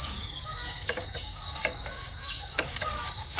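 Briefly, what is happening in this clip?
Insects chirring in a steady high-pitched drone, with scattered sharp clicks and knocks.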